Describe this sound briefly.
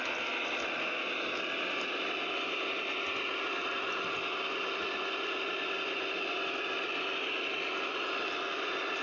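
Paragon 2 sound decoders in a pair of Broadway Limited Imports HO scale GE AC6000CW locomotives playing the sixteen-cylinder turbo diesel engine sound, running steadily through the models' small speakers with a constant hum and little deep bass.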